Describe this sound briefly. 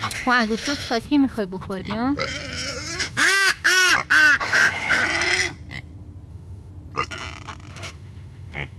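A toddler's wordless babbling and squeals.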